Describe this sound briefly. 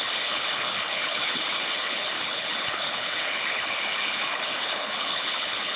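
Turbine-powered air ambulance helicopter running at ground idle on its landing pad with the rotor turning: a steady, high-pitched turbine whine over an even rushing hiss.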